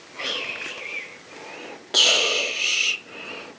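Breathing close to the microphone: three hissy breaths of about a second each, with a slight whistle.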